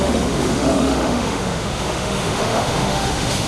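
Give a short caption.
SUVs in a slow-moving convoy with their engines running in a steady low hum, with indistinct voices of people around them.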